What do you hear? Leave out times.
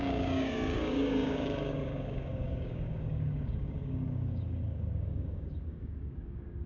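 2019 Camaro SS's 6.2-litre V8, breathing through long-tube headers with all its catalytic converters deleted, run at full throttle past the roadside.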